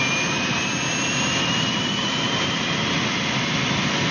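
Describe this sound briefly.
Giant radio-controlled Kamov Ka-32 coaxial helicopter running up on the ground: its engine and two counter-rotating rotors spool up with a loud whine that slowly climbs in pitch.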